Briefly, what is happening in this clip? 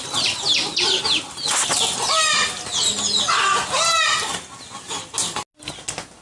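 Poultry calling repeatedly in short wavering clucks and chirps.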